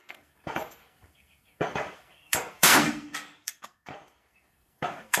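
Suppressed shots from a Zastava M92 short-barrelled AK-pattern rifle in 7.62×39, about six sharp reports at irregular intervals with a few fainter cracks between them; the loudest comes about three seconds in and leaves a brief ringing tail.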